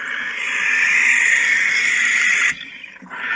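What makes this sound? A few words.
barn owl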